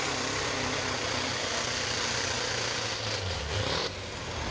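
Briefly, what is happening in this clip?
Scania 142 supersport pulling truck's diesel engine running flat out under load as it drags the weight sled, a loud steady engine note with a harsh hiss on top.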